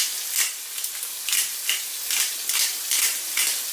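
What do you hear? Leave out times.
Onions and bell peppers frying in oil in a pan.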